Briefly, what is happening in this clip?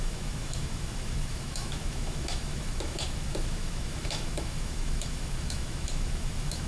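Computer mouse clicking while sculpting on screen: about twenty faint, sharp clicks at irregular intervals, over a low steady hum.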